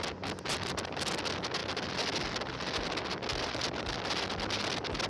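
Wind buffeting the microphone over the rush and splash of water along the hull of a moving boat, with a steady low hum underneath.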